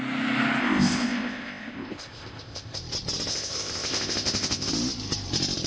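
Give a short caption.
Car driving: engine running with road noise.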